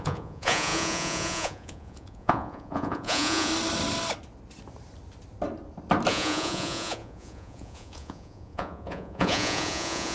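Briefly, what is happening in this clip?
Cordless drill-driver with a T30 Torx bit backing fasteners out of a steel equipment-cabinet side panel.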